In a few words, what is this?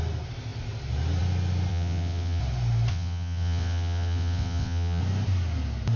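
car engine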